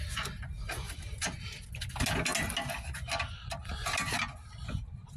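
Irregular metallic clicks, knocks and scrapes of a screwdriver prying an old suspension coil spring out of its seat.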